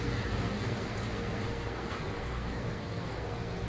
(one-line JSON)
{"title": "建國市場, Taichung City - Walking through the old market", "date": "2016-09-06 16:27:00", "description": "Walking through the old market, Traffic Sound", "latitude": "24.14", "longitude": "120.69", "altitude": "82", "timezone": "Asia/Taipei"}